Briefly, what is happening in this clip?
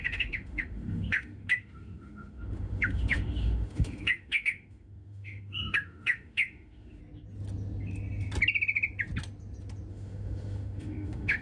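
Yellow-vented bulbul singing loudly and repeatedly.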